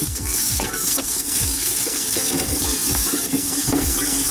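Kitchen tap running hard into a stainless steel sink, splashing as the sink fills with soapy water and a hand swishes aquarium filter sponges in it. A regular low thump sounds about twice a second underneath.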